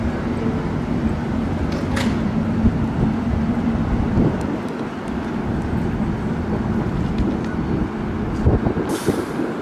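An R188 subway train standing in the station, its equipment running with a steady hum. A short hiss of air comes about one and a half seconds in, and a louder one about eight and a half seconds in.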